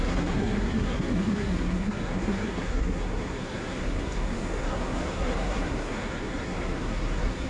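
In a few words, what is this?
bicycle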